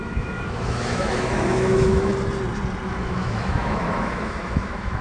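Grade-crossing warning bell ringing steadily and stopping under a second in as the signal shuts off. Then a car drives over the crossing, its tyre and engine noise swelling to a peak about two seconds in and fading away.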